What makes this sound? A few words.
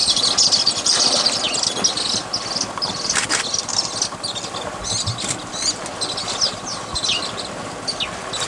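birds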